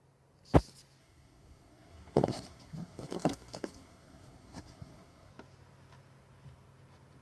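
Handling noise from a smartphone being gripped and set in place: a sharp knock about half a second in, then a cluster of bumps and finger rubs on the phone body, with fainter clicks after, over a low steady hum.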